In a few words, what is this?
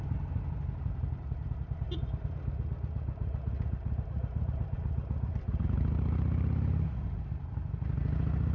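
motorcycle engine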